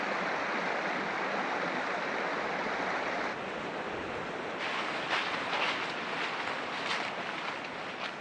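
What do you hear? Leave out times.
Running water of a woodland stream, a steady rush heard in several clips cut together, so its loudness and brightness jump at each cut.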